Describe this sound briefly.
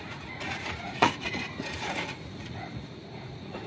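Terracotta clay roof tiles knocking and scraping against each other as they are set in place by hand.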